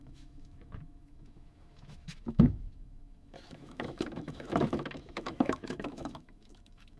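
Handling sounds inside a camper van: scattered clicks, a sharp thump about two and a half seconds in, then a few seconds of rustling and clattering, over a faint steady hum.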